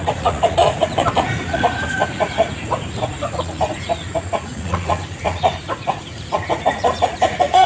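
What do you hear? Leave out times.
A flock of young chickens clucking as they feed, many short calls overlapping without a break.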